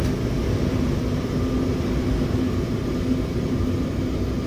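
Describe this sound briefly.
RER B electric suburban train heard from the driver's cab, running along the track with a steady low rumble and a constant motor hum.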